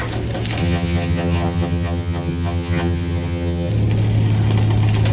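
Egg Beaters omelet frying quietly in a nonstick pan, a soft steady sizzle flecked with small crackles, over a steady low hum.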